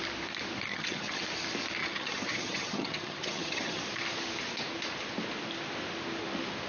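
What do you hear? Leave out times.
Electric arc welding.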